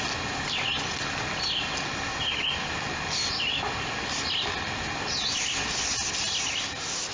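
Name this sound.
keel guard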